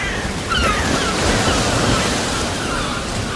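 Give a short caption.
Ocean surf: waves breaking and washing steadily.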